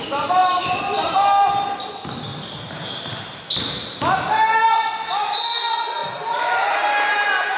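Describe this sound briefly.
Basketball game sounds in an echoing gym: players, benches and spectators calling out and talking over one another, with a basketball bouncing on the hardwood floor and scattered sharp knocks.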